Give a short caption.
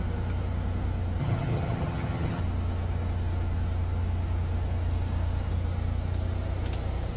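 Steady low engine and road drone heard inside the cab of a moving truck at highway speed.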